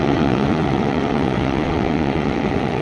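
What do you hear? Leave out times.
Ocean surf breaking on a sand beach.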